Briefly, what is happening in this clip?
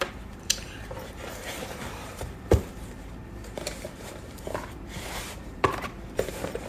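Cosmetic cream jars and small product boxes being handled and set down in a cardboard box: scattered knocks and taps.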